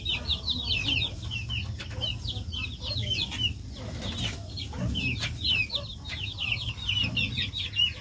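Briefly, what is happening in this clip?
A flock of young chicks peeping constantly, many short high-pitched calls overlapping, with only brief lulls.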